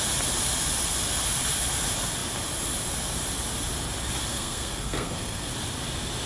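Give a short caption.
Smoke bomb hissing steadily as it pours out smoke, slowly growing quieter.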